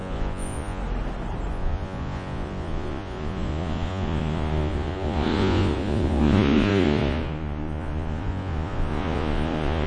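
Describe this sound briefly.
Street traffic: cars and vans running along the road beside the sidewalk.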